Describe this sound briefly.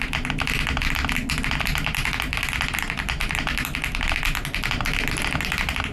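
Typing on a Meletrix Zoom65 Essential Edition mechanical keyboard with stock, factory-lubed Akko V3 Cream Blue Pro switches, lubed stabilizers and PBT keycaps: fast runs of key clacks.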